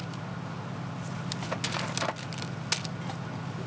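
Paper and cardboard food packaging being handled, giving a few sharp crackles and rustles over a steady low hum.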